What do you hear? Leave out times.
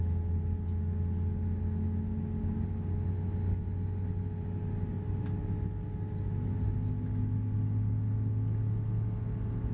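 Airbus A319 cabin noise from a window seat over the wing while taxiing.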